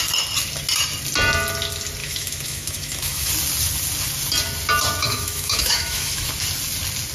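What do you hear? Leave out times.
Sliced mushrooms sizzling steadily as they fry in pork lard in a black wok. A metal wok spatula scrapes and clanks against the wok in repeated spells of stir-frying.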